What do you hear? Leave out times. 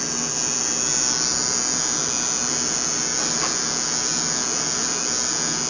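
Coil tattoo machine buzzing steadily as it works the needle into skin.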